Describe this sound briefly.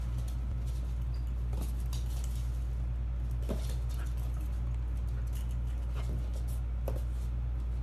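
Two dogs playing on a hard floor: claw clicks, pattering and scuffling, with a few brief squeaks, over a steady low hum.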